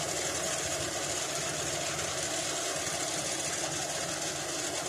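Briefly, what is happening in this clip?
Combine harvester running steadily as it unloads rice grain through its auger: a loud, even machine drone with a steady hiss.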